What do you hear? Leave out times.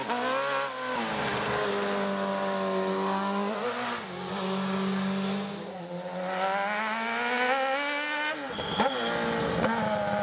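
Racing sidecar outfits' high-revving engines passing one after another through a tight bend, the pitch repeatedly dropping off as they brake into the corner and climbing again as they accelerate away.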